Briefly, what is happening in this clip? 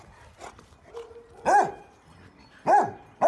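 Dogs play-fighting, an English bulldog and two standard schnauzers.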